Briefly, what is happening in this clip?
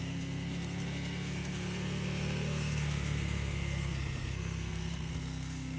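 Ducati 1098R's L-twin engine through a Termignoni 70 mm racing full exhaust, running at low road speed. The engine speed rises and falls several times as the throttle is opened and closed.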